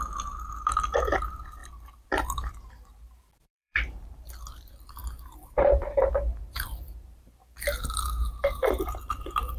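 Plastic-gloved hands handling small plastic spray bottles and their pump tops: a drawn-out squeak of glove rubbing on plastic at the start and again near the end, with sharp clicks and crinkly rustles as the parts are twisted and set down in between.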